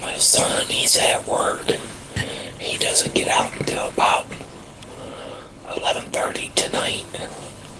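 A man whispering close to the microphone in short broken phrases, pausing for about a second around the middle.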